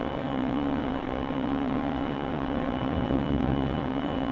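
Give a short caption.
Steady machinery hum from the berthed helicopter destroyer JS Izumo: a constant low drone with fainter higher tones over an even rush of noise.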